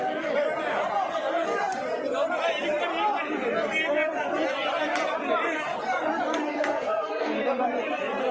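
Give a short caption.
A crowd of many people talking at once, their overlapping voices merging into chatter with no single voice standing out.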